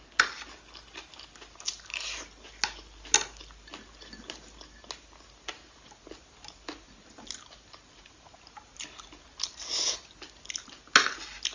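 Close-miked chewing and crunching of spicy noodle chatpate, with sharp clicks now and then as a spoon hits the ceramic plate, the loudest near the end.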